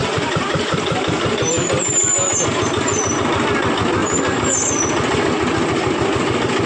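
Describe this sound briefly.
Busy street noise dominated by a vehicle engine running close by, a steady low pulsing throat.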